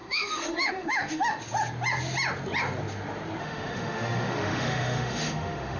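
German shepherd puppy whimpering in a quick run of short, high, rise-and-fall whines, about three a second, that stop a little after two and a half seconds in. A steady low noise follows.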